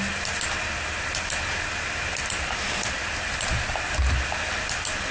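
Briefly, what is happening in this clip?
Typing on a computer keyboard: sparse, irregular keystroke clicks, with a couple of soft low thumps.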